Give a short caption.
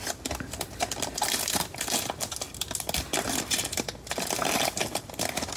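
Foil wrapper of a Panini Select basketball card pack being torn open and crinkled by hand.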